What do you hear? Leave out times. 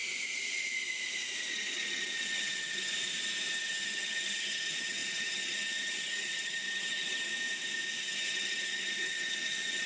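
F-16's single turbofan engine running at idle on the ground: a loud, steady high-pitched whine over a jet rush.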